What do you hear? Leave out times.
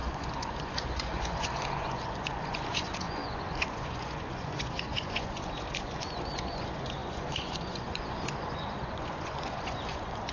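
Eurasian otter eating a catfish in a rocky stream: scattered sharp wet clicks of chewing and splashing over the steady rush of running water, with a few faint high chirps.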